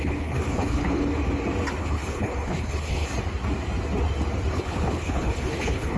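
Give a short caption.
Seibu electric trains passing close by on a curve: a steady rolling rumble with the clickety-clack of wheels over rail joints and some wheel squeal.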